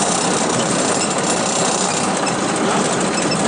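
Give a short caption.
Truck cab interior while driving: the engine running under steady road noise.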